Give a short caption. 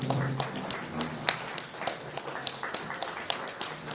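A roomful of people applauding: many hands clapping, irregular and steady throughout.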